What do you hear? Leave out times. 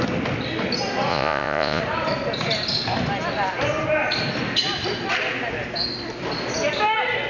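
Live basketball game in a large gym: a basketball dribbled on the hardwood floor, sneakers squeaking, and players, coaches and spectators calling out indistinctly, all with gym echo.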